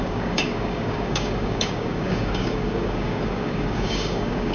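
Eating at a restaurant table: a few sharp crunches in the first two seconds as fried chicken is bitten and chewed, over a steady low room hum. A brief tissue-paper rustle comes about four seconds in.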